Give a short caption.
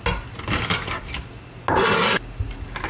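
Cleaver chopping raw peeled shrimp on a bamboo cutting board, mincing them into a paste.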